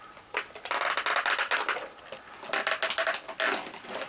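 Clear plastic packaging crackling and clicking as small figures are worked loose from a tight-fitting display box. It comes in two bursts, one about a second in and another around three seconds.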